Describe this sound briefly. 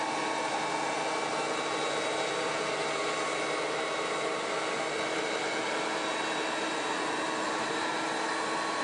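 Vario CH-53 Super Stallion radio-control helicopter driven by a single JetCat microturbine, in flight: a steady turbine whine of several high tones over a rushing noise.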